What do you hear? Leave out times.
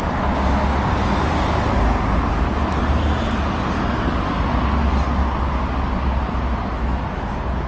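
Steady city traffic noise: a continuous road rumble with a deep low hum and no distinct single event.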